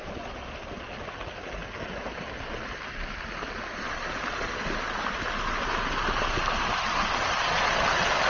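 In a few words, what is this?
fountain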